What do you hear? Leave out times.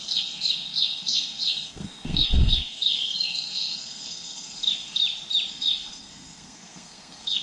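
Small songbirds chirping and calling.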